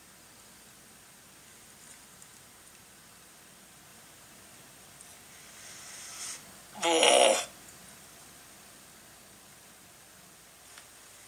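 A man gagging on a mouthful of bruised banana: a breath drawn in, then one short, loud, throaty gag that drops in pitch, about seven seconds in.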